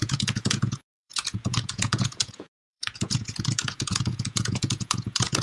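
Computer keyboard typing: rapid runs of key clicks in three stretches, with two brief pauses.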